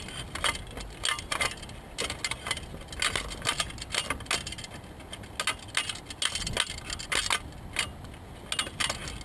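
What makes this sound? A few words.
rattle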